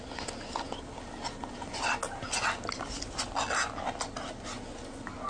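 Someone eating ice cream: soft chewing with scattered small clicks and scrapes, and one sharper click about two seconds in.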